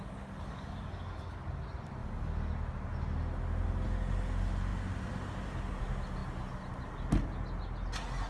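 A car engine running at idle close by, a steady low hum that grows louder about two seconds in. A single sharp knock comes near the end.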